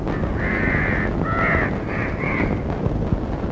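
Crows cawing, a quick run of four or five calls in the first three seconds, over a steady background hiss.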